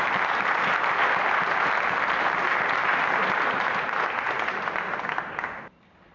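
Audience applauding, a steady clatter of many hands clapping that cuts off suddenly near the end.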